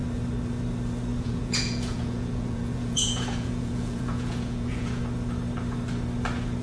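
Clear plastic packaging being handled, giving a few brief squeaks and crinkles: one about one and a half seconds in, a sharper one about two and a half seconds in, and another near the end, over a steady low electrical hum.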